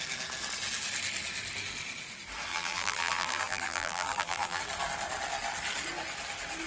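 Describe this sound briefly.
Toy train running on sectional toy track: a dense, steady rattle of the locomotive's gears and its wheels clicking over the rail joints.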